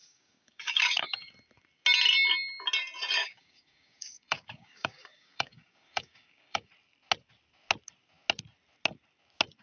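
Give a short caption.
A metal hand tool tapping on a river boulder.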